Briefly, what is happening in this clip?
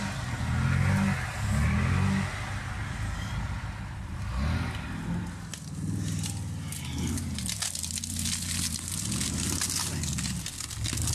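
Off-road 4x4 engines revving up and down again and again, each blip of throttle rising and falling in pitch, as the trucks crawl over rough ground.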